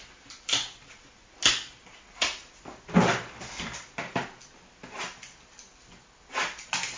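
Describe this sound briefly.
A hockey card box and its packs being handled by hand: a scattered run of sharp taps and knocks.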